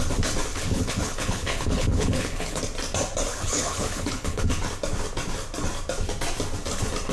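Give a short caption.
Wire whisk beating eggs and sugar in a stainless steel bowl: a fast, continuous scraping and clicking of the wires against the metal.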